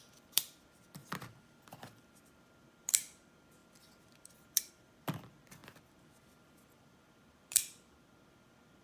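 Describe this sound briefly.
Hinderer XM-18 3-inch Wharncliff folding knives on bearing pivots being flipped open and closed one after another, the blades snapping into place with sharp metallic clicks.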